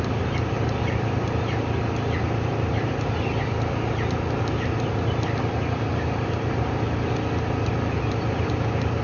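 Steady drone and low hum of the exhaust fans ventilating a tunnel broiler house, with faint short chirps from the broiler chickens scattered through it and faint regular clicks.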